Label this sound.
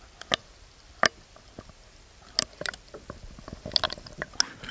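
water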